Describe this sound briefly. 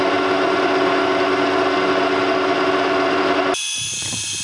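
Colchester Student metal lathe running, with a steady high whine from its geared headstock, while the tool takes a light turning cut along a metal bar.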